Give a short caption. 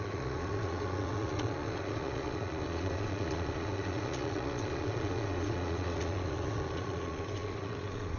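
A steady mechanical hum: a low drone with several held tones, unchanging throughout.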